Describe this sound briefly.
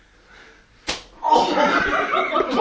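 A single sharp snap of an elastic band on bare skin, followed at once by loud laughter and yelling.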